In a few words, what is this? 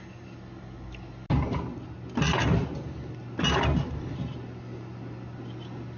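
hammer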